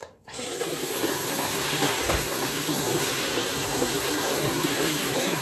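Dyson V15 cordless stick vacuum starting up about half a second in, after a few small clicks, then running steadily in Auto mode with an even whooshing hiss over a low hum; not especially noisy for a Dyson.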